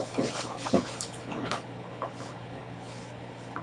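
A computer keyboard being handled and shifted on a desk: a scatter of light knocks and rustles, most of them in the first two seconds, with a faint steady hum under them.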